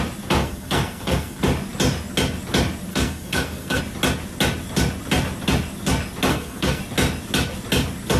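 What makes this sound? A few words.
power hammer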